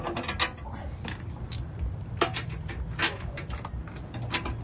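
Scattered, irregular metallic clicks and knocks of bolts, washers and tools being handled, over a steady low rumble.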